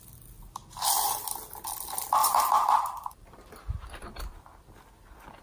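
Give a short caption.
Close-up handling noises of slime supplies, coming and going with quiet gaps: crinkling plastic packaging, small plastic pieces dropping, and scattered taps and rustles.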